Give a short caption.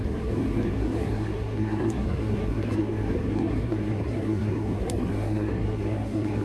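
In-cabin drone of a car cruising at highway speed on a concrete toll road: steady engine hum and tyre noise.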